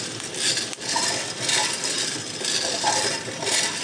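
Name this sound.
coffee roaster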